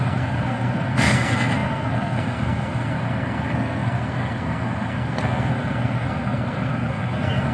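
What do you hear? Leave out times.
Kobelco SK200-8 Super XM excavator's diesel engine running hard under hydraulic load.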